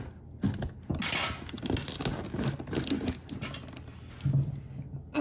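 A taped cardboard shipping box being worked open by hand with a hooked tool: irregular scraping, picking and clicking at the tape and cardboard seam, with a short tearing rasp about half a second in. A brief voice sound with falling pitch comes near the end.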